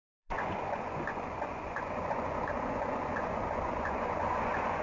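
Engine and road noise inside a moving vehicle. About half a second in the sound starts abruptly and runs steadily, with regular short ticks about three a second that alternate between a higher and a lower click.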